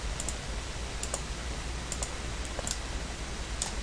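Computer mouse clicking: several light, sharp clicks, mostly in quick pairs, about once a second, over a steady low hum.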